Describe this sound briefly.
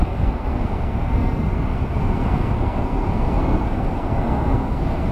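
Road vehicle travelling at steady speed: continuous engine and road noise with wind on the microphone.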